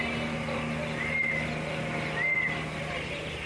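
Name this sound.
peafowl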